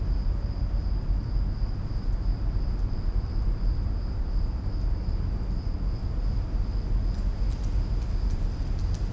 Punto Franco Nord, Trieste, Italy - night ambience
night ambience at former stables building
(SD702, NT1A AB)
10 September 2013, 00:30